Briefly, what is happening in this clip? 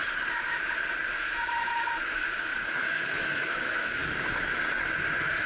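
Drift trike coasting fast downhill on asphalt, its hard plastic rear wheels sliding and rolling with a steady loud hiss, mixed with wind on the microphone.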